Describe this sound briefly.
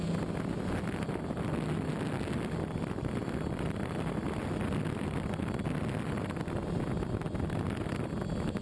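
DJI Phantom quadcopter's electric motors and propellers running in flight, heard from the camera on board: a loud, steady drone with a low hum that swells and eases slightly, mixed with wind noise on the microphone.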